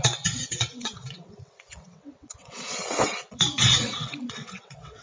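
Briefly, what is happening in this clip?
Someone eating noodles right at the microphone: a metal fork clinks and scrapes against the dish.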